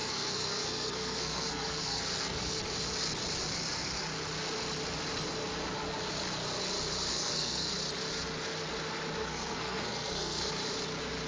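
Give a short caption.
Go-kart engine running continuously, its drone wavering slightly in pitch, over a steady rushing noise.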